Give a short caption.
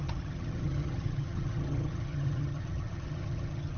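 Diesel engine of a farm machine running steadily at a low speed. A higher tone above it comes and goes and changes pitch several times.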